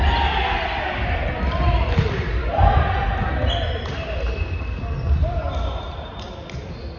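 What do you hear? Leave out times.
Indoor volleyball play in a large echoing hall: repeated thuds of the ball being struck and hitting the hardwood floor, short squeaks of sneakers on the court, and players calling out to each other.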